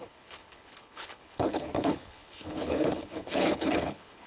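PVC pipe and a PVC coupling handled on a plastic counter: a sharp knock about one and a half seconds in, then plastic rubbing and clunking against plastic, and another sharp knock near the end.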